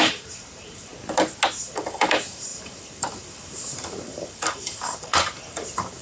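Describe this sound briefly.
Irregular light clicks and taps of hard plastic LEGO bricks being handled and touched.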